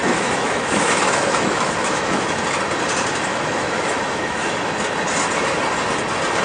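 Freight train of tank cars rolling past on steel rails: a steady rumble of wheels on track, with scattered clacks as the wheels cross rail joints.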